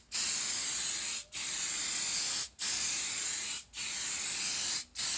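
Aerosol can of Aqua Net hairspray hissing in back-to-back sprays about a second long. Each spray is cut by a brief gap as the nozzle is released between passes, five times in all.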